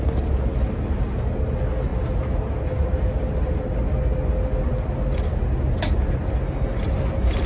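Iveco Crossway Line bus with its Iveco Cursor six-cylinder diesel and ZF six-speed automatic gearbox, heard from the driver's area inside the bus: steady engine and road rumble while cruising, with a steady whine over it. A single sharp click about six seconds in.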